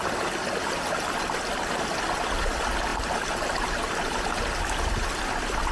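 Rainwater runoff trickling and flowing through and over a stone-filled gabion check dam, a steady splashing rush. A low rumble joins in about halfway through.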